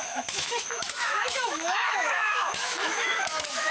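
Handheld roman candles firing, a string of sharp pops as the burning balls shoot out. Voices call out between the shots.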